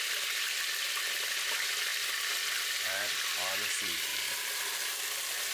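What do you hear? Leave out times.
Oxtail pieces sizzling steadily in hot oil in an aluminium pressure-cooker pot, with the occasional click of a metal spoon against the pot as they are stirred.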